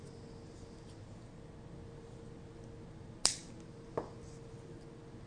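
A single sharp snip about three and a half seconds in, typical of flush cutters trimming the tail of 18-gauge silver-plated craft wire after a loop is wrapped, followed by a softer click about half a second later, over a faint steady hum.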